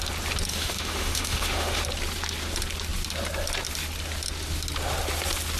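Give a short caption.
Mountain bike rolling along a rocky dirt singletrack: tyres on dirt and stones, with dense irregular clicks and rattles from the bike over the bumps and a steady low rumble underneath.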